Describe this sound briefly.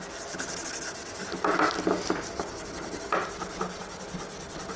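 Drill press spinning a buffing wheel while the knife's metal guard is polished against it.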